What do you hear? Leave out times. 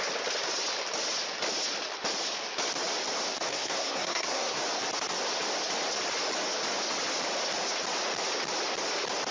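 Sustained heavy automatic gunfire, very loud, the shots so closely packed they run together into a continuous crackle.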